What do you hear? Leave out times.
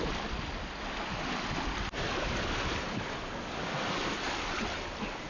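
Sea water rushing and splashing along the hull of a sailboat under sail.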